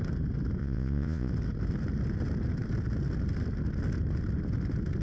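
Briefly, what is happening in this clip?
A vehicle travelling at a steady speed: a continuous low rumble of road and wind noise with no changes.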